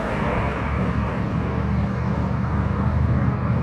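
Street traffic noise: a steady hiss of road noise with a low engine hum.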